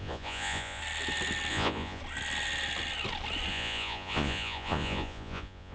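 Electric actuator on a grooming drag whirring in two spells as it moves the drag's teeth up and down to set the height for hooking onto the snowmobile hitch, with a few sharp metal clunks of the hitch.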